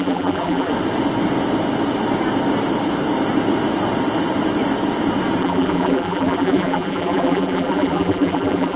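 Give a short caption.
Steady cabin noise inside a Boeing 737-800 on approach.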